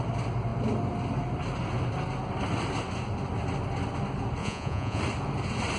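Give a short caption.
Scania K320UA articulated bus heard from inside the passenger cabin while under way: its DC09 five-cylinder diesel runs steadily, and a faint whine from the hub-reduction rear axle rises and falls in pitch with road speed.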